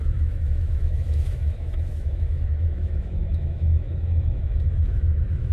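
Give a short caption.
A car driving slowly, heard from inside the cabin.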